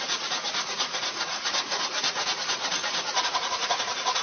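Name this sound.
machete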